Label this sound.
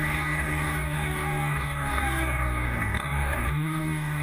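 motorcycle engine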